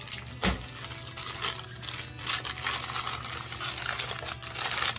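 Clear plastic wrapping crinkling and rustling as a boxed label printer is handled and unwrapped, with one solid thump under a second in.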